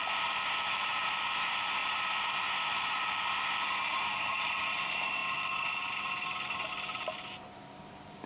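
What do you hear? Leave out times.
Roco H0 model steam locomotive's sound decoder playing its standing-steam sounds.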